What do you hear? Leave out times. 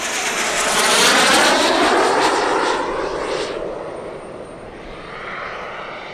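JetCat P-400 gas turbines of two large-scale model Alpha Jets flying past in formation.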